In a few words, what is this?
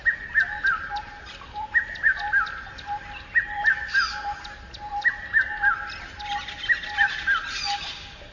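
birds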